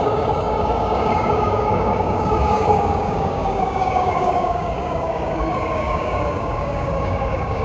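BART Fleet of the Future electric train pulling into a station platform. Its traction-motor whine falls slowly in pitch as the train slows, over a steady rumble of wheels on the rails.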